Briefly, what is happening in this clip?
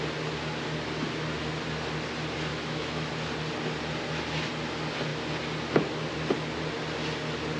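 Steady hum of a fan motor running.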